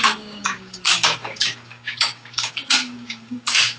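Small letter cards and tiles being picked up and set down on a classroom tabletop: many light, irregular clicks and taps.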